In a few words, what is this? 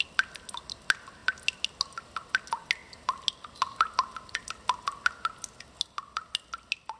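drips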